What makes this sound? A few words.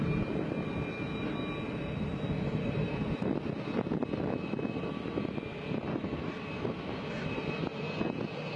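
train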